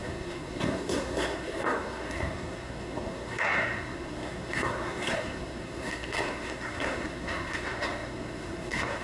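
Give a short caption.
Santoku knife cutting a red bell pepper on a bamboo cutting board: irregular knocks of the blade on the wood.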